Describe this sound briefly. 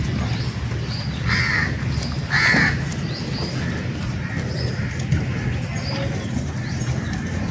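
Small birds chirping over and over.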